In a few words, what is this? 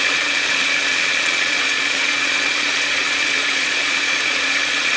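electric mixer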